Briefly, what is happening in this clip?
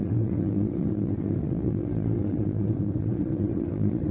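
Steady low rumble of a car being driven: engine and tyre-on-road noise, even throughout with no sudden sounds.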